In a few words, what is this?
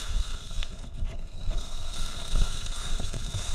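skis on snow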